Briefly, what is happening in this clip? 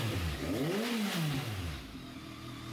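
BMW K1300S inline-four engine idling steadily through a GPR aftermarket silencer.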